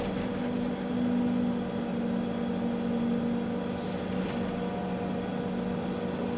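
Volvo EC380D excavator's diesel engine and machinery running steadily at working speed, heard from inside the cab, with a few short hisses.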